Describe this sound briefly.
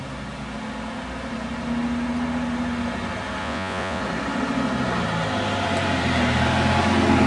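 Lamborghini Gallardo pre-series prototype's V10 engine running steadily as the car drives up, growing louder as it nears.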